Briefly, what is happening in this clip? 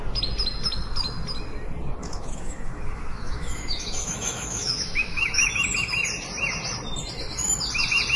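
Songbirds chirping and singing: runs of short repeated high notes and quick trills, with more than one bird calling at once in places.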